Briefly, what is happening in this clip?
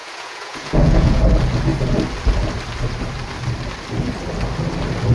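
Thunderstorm: steady rain hiss.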